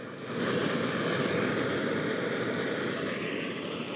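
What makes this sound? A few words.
camping stove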